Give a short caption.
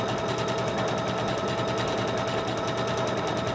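Singer Confidence 7640 computerized sewing machine running steadily at speed, sewing out a wide decorative stitch: a steady motor whine over fast, even needle clatter.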